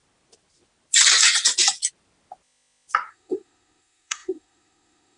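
Paper and a wooden ruler handled on a table: a scratchy rustle lasting about a second as the ruler is shifted on the paper, then four soft taps.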